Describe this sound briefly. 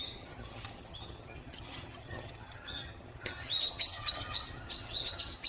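Small birds chirping: scattered short high chirps.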